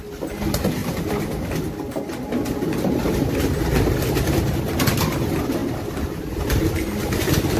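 Racing pigeons cooing continuously, with scattered short clicks and knocks.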